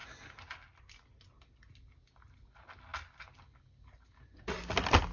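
A cat crunching dry food from its bowl, a few faint crunches at a time. Near the end a louder burst of handling noise, followed by a steady low hum.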